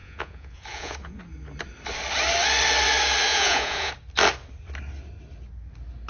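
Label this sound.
power drill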